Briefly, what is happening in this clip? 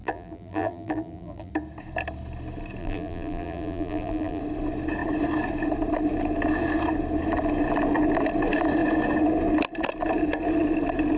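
Bicycle riding along a road, heard close to the handlebars: a steady hum of tyre and wind noise with scattered clicks and knocks as the bike rattles.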